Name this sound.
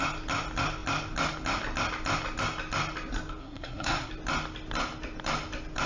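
blowtorch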